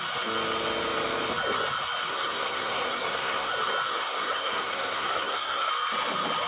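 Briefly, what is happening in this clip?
CNC-converted mini mill running a drilling program.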